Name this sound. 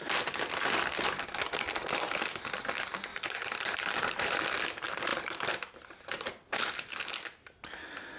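plastic packaging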